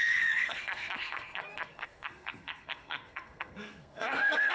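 A man laughing hard: a high wheezing squeal, then a fast run of short laugh pulses, about five a second, fading down, then another high wheeze about four seconds in.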